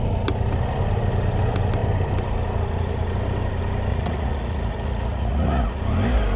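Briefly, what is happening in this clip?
Triumph motorcycle engine ridden slowly in a low gear, its pitch rising and falling again and again as the throttle is opened and closed, with scattered sharp clicks.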